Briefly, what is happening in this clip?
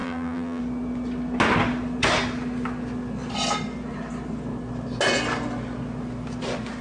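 Kitchen clatter of cookware being handled: scattered knocks and clinks.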